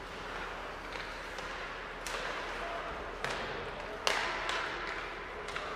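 Sharp knocks and cracks of hockey sticks and puck during an ice hockey game, about five in all, the loudest about four seconds in, over steady rink noise.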